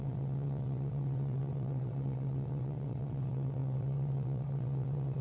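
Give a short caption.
Cabin drone of a Fairchild Swearingen Metroliner in flight: its two Garrett TPE331 turboprop engines and propellers run steadily, giving a strong low hum with fainter higher overtones over a rushing noise.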